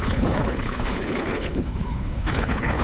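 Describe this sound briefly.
Wind buffeting the action camera's microphone over a mountain bike's knobby tyres rumbling and chattering on a packed-dirt trail at speed.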